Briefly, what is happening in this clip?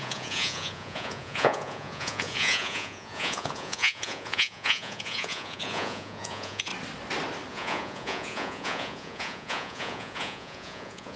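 Metal spoon scraping and tapping inside a stone mortar and against a stainless steel bowl, a steady run of short scrapes and clicks.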